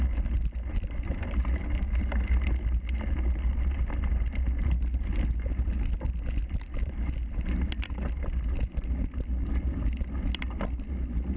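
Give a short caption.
Cyclocross bike ridden hard over a rough grass and dirt course: constant wind rumble on the bike-mounted camera's microphone, over tyre noise and rattling, with scattered sharp knocks from bumps.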